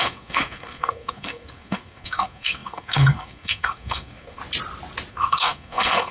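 Close-up chewing of Doritos tortilla chips with cheese dip: short, sharp, irregular crunches, loudest near the end.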